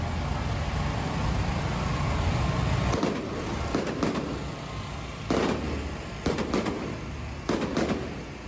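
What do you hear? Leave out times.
Firecrackers going off in scattered bursts of sharp bangs, some in quick clusters.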